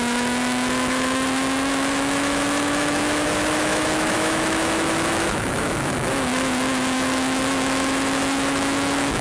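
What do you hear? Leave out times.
Nissan Skyline straight-six engine running hard on track, very loud and clipped. Its note climbs slowly under power and drops several times as the car shifts gear or lifts for corners. A constant rushing noise lies over it.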